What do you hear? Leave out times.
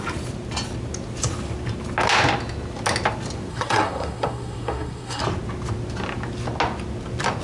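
Hands handling and fitting the rubber door boot seal of an LG front-load washer: scattered light clicks, taps and rubbing at irregular intervals.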